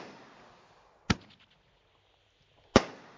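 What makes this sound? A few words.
fireworks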